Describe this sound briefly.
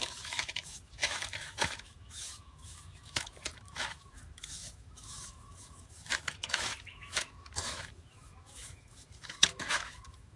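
Hands scrubbing whole fish with coarse salt in an aluminium bowl: irregular scraping and crunching of salt grains and scales against the metal, with occasional sharper knocks.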